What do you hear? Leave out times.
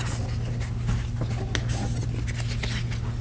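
Light handling noise as prop detectors are taken off a drone's arms.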